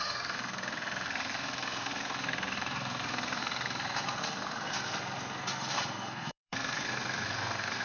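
Small diesel engine of a miniature-railway locomotive running steadily as it pulls a train of riders, with a few sharp clicks along the way. The sound cuts out for a moment about six and a half seconds in.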